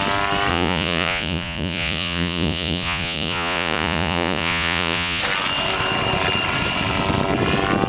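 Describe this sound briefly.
Vibe E-8 electric RC helicopter, with a Scorpion 4035 brushless motor, flying aerobatics.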